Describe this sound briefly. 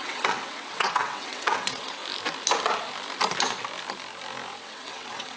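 Two metal Beyblade tops, Lightning L-Drago and Meteo L-Drago, spinning and clashing in a plastic stadium. A rapid, uneven run of sharp clacks as they strike each other and the walls.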